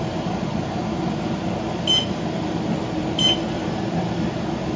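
EDUPLINK 3D LED wall clock's beeper giving two short, high beeps, about two seconds in and again about a second later, over a faint steady hum.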